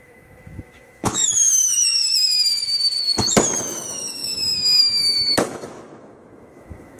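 Two whistling fireworks (whistling blasters), each a shrill whistle that falls slowly in pitch for about two seconds. A sharp bang a little over half a second in starts the first whistle, a second bang cuts it off as the next begins, and a third bang ends the second whistle.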